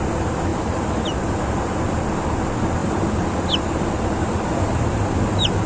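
Kadaknath chick peeping: four short, high, falling peeps, the last two in quick succession near the end, over a steady background hiss and hum.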